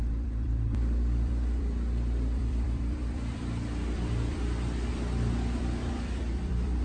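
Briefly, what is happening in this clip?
Small outboard motor pushing an inflatable dinghy, running steadily under way with wind and water noise.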